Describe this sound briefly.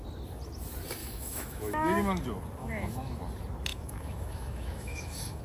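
An iron striking a golf ball on a chip shot.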